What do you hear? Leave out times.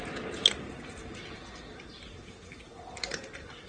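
A cat chewing and crunching small pieces of dry instant noodles: faint, irregular crisp crunches.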